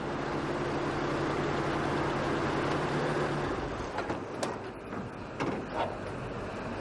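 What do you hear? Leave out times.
A sedan taxi pulling up and stopping.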